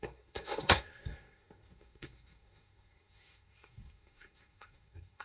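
A few separate small clicks and clacks of craft tools being handled and set down on a wooden tabletop, including a steel ruler being moved aside. The loudest clack comes a little over half a second in, with only faint handling noises after it.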